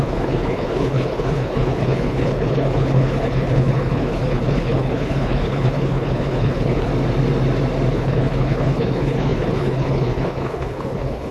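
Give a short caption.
Farm tractor engine running steadily, heard from the driver's seat.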